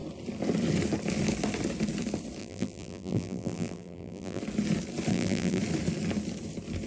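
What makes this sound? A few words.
powder reforms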